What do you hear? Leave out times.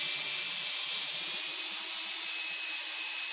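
Power drill running steadily, spinning a fiberglass rod and rotary brush that scrubs the inside of a foil flex dryer vent duct. The motor whines at a constant pitch.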